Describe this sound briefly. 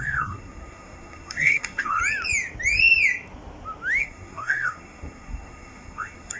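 Pet rose-ringed parakeet whistling: a string of clear notes, each rising and falling.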